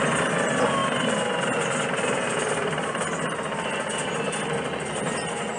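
Transit bus with a Cummins C Gas Plus natural-gas straight-six engine and a Voith automatic transmission, running with a steady rattly drone and a faint gliding whine. It eases off a little toward the end.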